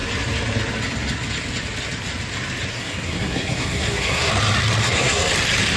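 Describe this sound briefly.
American Flyer S-gauge model train, a chromed diesel pulling passenger cars, running around its loop of track with a steady wheel clatter and motor hum.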